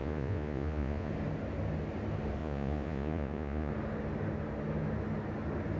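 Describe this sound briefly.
Steady, loud whir of spray-booth ventilation fans moving air, a constant hum under an even rush of air.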